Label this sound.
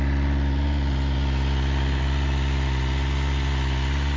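motorcycle engine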